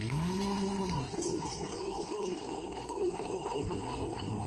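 Rainforest ambience: a steady chorus of insects holding several even tones at once, with a few faint bird chirps. A brief low hum rises and falls near the start.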